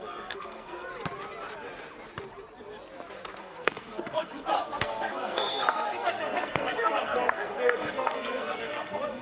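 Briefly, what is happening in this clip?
A nohejbal rally: a football thudding off players' feet and the clay court several times in irregular succession, over continuous voices of players and spectators.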